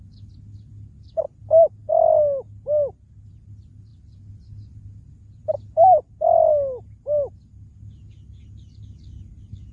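Spotted dove cooing: two phrases of four notes, a few seconds apart, the third note of each longer and falling in pitch. It is a decoy dove calling to draw in wild doves.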